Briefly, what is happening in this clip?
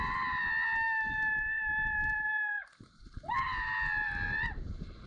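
A woman screaming while riding down a water slide: three long, high, held screams.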